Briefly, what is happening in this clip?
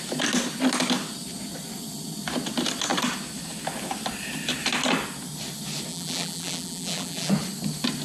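Hard plastic clicking and tapping as a Neato Botvac D7's roller brush and its orange end cap are handled and seated in the brush housing: irregular light clicks, some in quick clusters.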